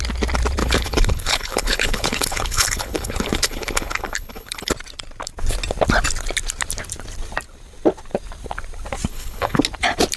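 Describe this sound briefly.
Close-miked wet chewing and mouth smacks of someone eating curry, puri and rice by hand, a quick irregular patter of small clicks, with the squelch of fingers mixing curry and rice on a plate.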